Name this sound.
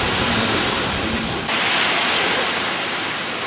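surf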